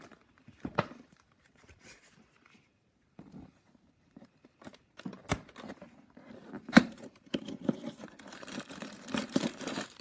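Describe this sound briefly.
Cardboard advent calendar being handled and a perforated door torn open.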